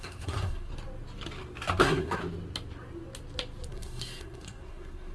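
A trading card and a rigid clear plastic card holder being handled: faint scattered clicks and rustles, loudest about two seconds in.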